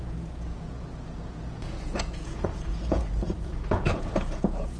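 Several light, sharp clicks and knocks of parts and hand tools being handled, about six of them in the second half, over a steady low hum.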